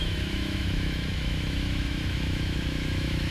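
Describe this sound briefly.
Motorcycle engine running at low speed in slow traffic, a steady low drone.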